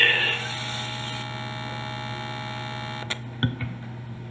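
Steady electrical mains hum from the hall's sound system, left once the film clip's sound fades out in the first half second, with two short clicks about three and a half seconds in.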